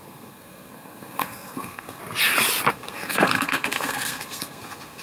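A page of a paperback picture book turned by hand: a short papery rustle and crinkle with a few light ticks, starting with a tick about a second in and loudest around two and a half to three and a half seconds in.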